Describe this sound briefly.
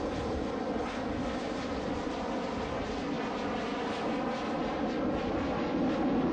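The two over-wing Rolls-Royce/SNECMA M45H turbofans of a VFW-Fokker 614 twin-jet running steadily as the aircraft rolls along the runway. The sound is a loud, even jet noise whose tone sweeps slowly as the aircraft moves nearer.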